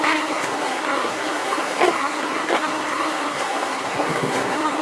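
Small mud pots bubbling, gas bursting through wet mud in a few soft plops over a steady hiss, with a faint steady hum underneath.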